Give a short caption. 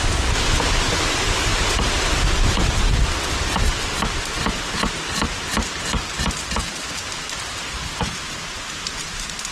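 Kitchen knife chopping vegetables on a wooden cutting board.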